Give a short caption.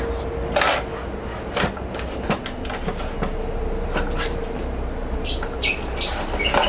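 Repeated knocks and clatter of rosewood pieces being handled and pushed across a table saw's steel table, over a steady low hum.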